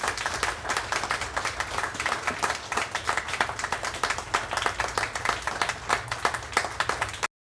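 Audience applauding: many hands clapping at once, which cuts off suddenly near the end.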